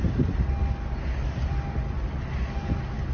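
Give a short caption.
Car cabin noise while driving: a steady low rumble of engine and tyres, with wind buffeting the microphone in irregular thumps.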